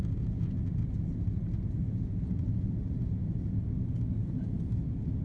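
Steady low rumble of engine and airflow noise inside the cabin of an Airbus A330-300 descending on approach to land.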